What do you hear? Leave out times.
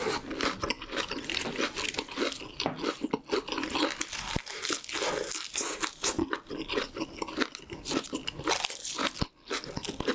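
Close-miked eating sounds: chewing pork back ribs, kimchi and rice.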